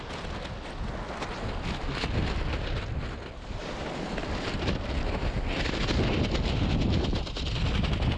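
Strong wind buffeting the microphone: a loud rumbling hiss with many crackles, cut off abruptly near the end.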